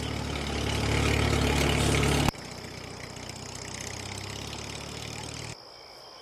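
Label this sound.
machine gun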